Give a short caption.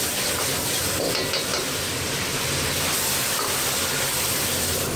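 Wok cooking over a high-output gas burner. First, water boils in a wok.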